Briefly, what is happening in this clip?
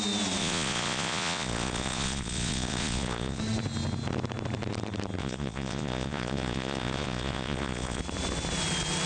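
Quadcopter's electric motors and propellers running, heard from the GoPro mounted on the craft: a steady drone with a high whine.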